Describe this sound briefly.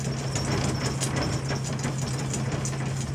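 A cat's front paws patting and scraping rapidly against a glass door pane: an irregular run of light taps, over a steady low hum.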